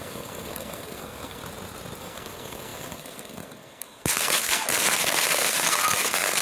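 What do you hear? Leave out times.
Ground fountain fireworks spraying sparks. A steady moderate hiss comes first.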